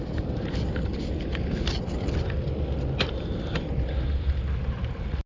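Riding noise from a road bike in motion: a steady low rumble of wind and tyres on the path, with frequent small ticks and rattles. The sound cuts out briefly near the end.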